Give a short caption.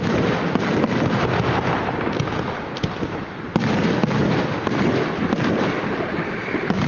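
Aerial firework shells launching and bursting one after another with hardly a pause, a dense barrage of bangs that ring on after each burst.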